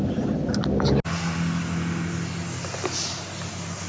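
Car cabin noise from a taxi, a low engine and road rumble with a sharp click, cut off suddenly about a second in. After it comes a quieter steady low hum with a faint click near the end.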